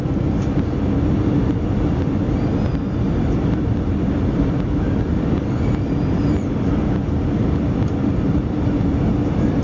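Airbus A320 cabin noise on final approach: the engines and rushing airflow run steadily, heard from inside the cabin over the wing, with a steady hum under the roar.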